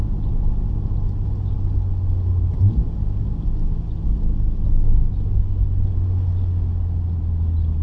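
Nissan 300ZX V6 engine droning steadily with road noise, heard from inside the cabin while driving. The pitch jumps briefly about three seconds in, and it gets louder for a moment around five seconds.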